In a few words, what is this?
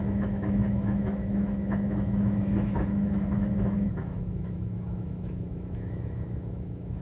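machine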